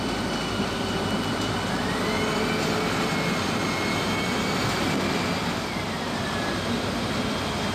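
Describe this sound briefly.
Inside a PAZ 320414-14 bus on the move: the engine drones steadily with road rumble.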